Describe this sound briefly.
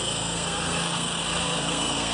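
Wood-Mizer LT35 portable band sawmill running steadily under load as its band blade saws through a log.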